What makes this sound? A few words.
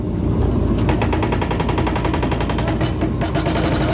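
hydraulic breaker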